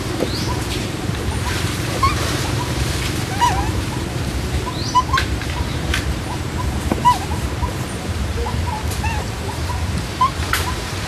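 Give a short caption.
Birds chirping: a dozen or so short chirps at irregular intervals, over a low steady rumble.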